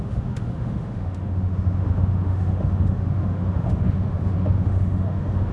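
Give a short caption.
Steady road and engine noise inside a moving car's cabin at highway speed.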